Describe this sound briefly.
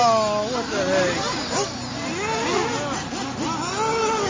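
Several radio-controlled short-course trucks racing on a dirt track, their motors whining up and down in pitch as they speed up and slow through the corners, over the hiss of tyres on the dirt.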